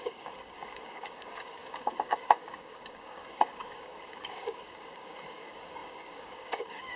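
A newborn Lhasa Apso puppy gives one brief squeaky cry that wavers and slides down in pitch about six and a half seconds in. Scattered soft clicks, with a quick run of them about two and a half seconds in.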